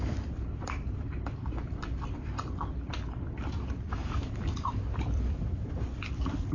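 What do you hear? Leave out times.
A man biting into and chewing a New York-style cheese pizza slice, with small wet mouth clicks and the crisp crust crunching.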